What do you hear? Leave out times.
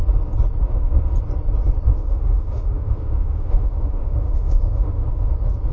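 Steady low rumble on a nest-box webcam microphone, with a faint steady hum and scattered faint ticks. No falcon calls.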